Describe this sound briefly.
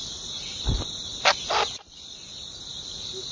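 Steady, high-pitched insect chorus.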